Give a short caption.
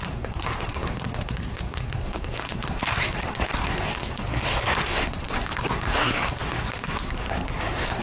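Log campfire crackling and popping, throwing sparks.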